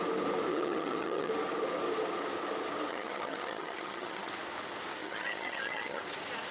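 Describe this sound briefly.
A Helsinki tram running past close by on street track.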